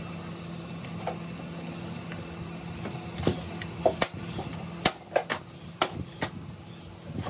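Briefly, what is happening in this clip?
Small hand hammer tapping on a helmet mold to knock the cast shell loose: a few scattered strikes.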